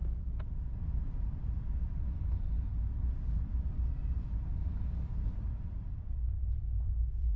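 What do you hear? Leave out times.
Steady low rumble of a passenger ferry's engines running while under way.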